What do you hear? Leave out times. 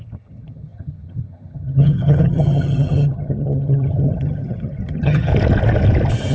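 A scuba diver's regulator heard underwater.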